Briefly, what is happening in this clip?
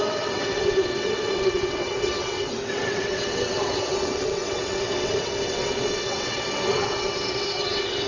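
CNC router spindle running with a steady whine while its cutter routs the edge of a wooden door panel.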